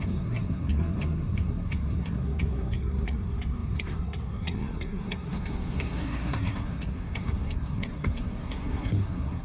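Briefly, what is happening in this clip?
Volvo truck's diesel engine and road noise heard from inside the cab while driving.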